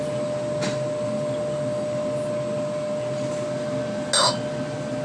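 Steady low hum with a constant faint tone from a magnetic stirring plate spinning the mixture in a glass beaker. A single short, sharp knock sounds near the end.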